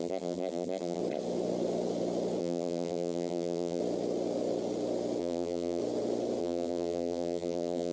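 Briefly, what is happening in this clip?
Steady electrical hum made of several even tones, over a light hiss, from a night-vision nest camera's audio.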